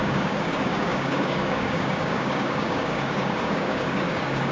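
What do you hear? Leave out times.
Steady, even background noise with no distinct events: room noise such as a fan or distant traffic. Any sound of the marker on the whiteboard is not distinguishable above it.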